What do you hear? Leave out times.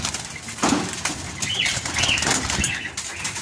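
Ringneck doves fluttering and flapping their wings in an aviary, with a rush of many quick wingbeats.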